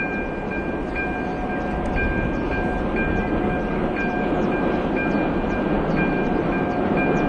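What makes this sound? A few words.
crossing bell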